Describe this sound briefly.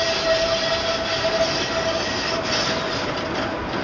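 Electric locomotive hauling a passenger train into the station, the rumble of wheels on rail growing louder as it approaches.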